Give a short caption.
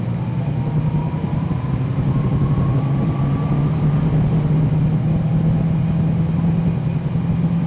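On board a NABI 40-SFW transit bus: the Cummins ISL9 diesel engine's steady drone.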